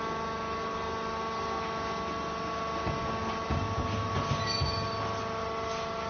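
Vertical fiber baler's hydraulic power unit running: a steady, even machine whine made of several fixed tones, with a few low knocks and clicks about halfway through as fiber is handled at the chamber.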